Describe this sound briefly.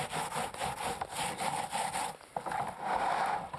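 Kayak hull scraping and rubbing against snow and ice.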